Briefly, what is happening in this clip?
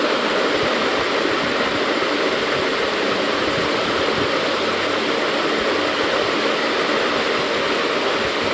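A steady, even hiss of background noise that does not change, with nothing standing out from it.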